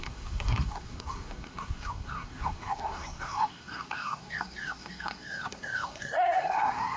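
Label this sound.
puppy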